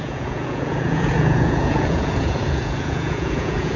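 Riding a motorbike along a city street: a steady engine hum under road and wind noise, getting a little louder about a second in.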